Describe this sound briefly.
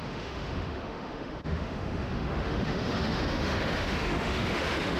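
Ocean surf washing against rocks, with wind buffeting the microphone.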